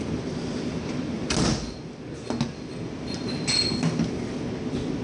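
Hard plastic telephone handset lifted off its cradle on a ship's auto-telephone console and handled. A few faint clicks and knocks, the clearest about 1.4 seconds in.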